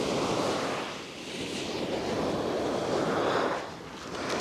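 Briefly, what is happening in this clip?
Ocean surf breaking and washing up a sandy beach.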